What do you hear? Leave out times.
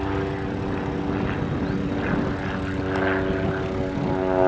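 Light propeller aircraft flying aerobatics overhead.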